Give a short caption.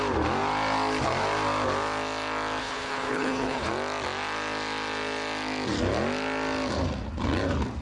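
Formula Offroad buggy's engine revving hard as it climbs a steep dirt hill under heavy load.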